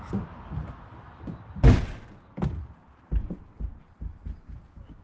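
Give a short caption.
Motorhome entry door being unlatched with a sharp click and pulled open with a clatter.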